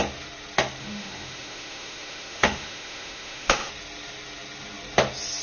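Stainless steel ladle knocking and scraping in a metal pot while breaking up firm minced beef as it sautés: five sharp clacks at uneven intervals over a faint sizzle. A short hiss of sizzling comes near the end.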